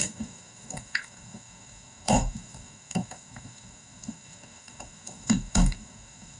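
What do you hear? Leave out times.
Lock pick working the pins inside a Ruko rim cylinder lock: a few faint, sparse metallic clicks.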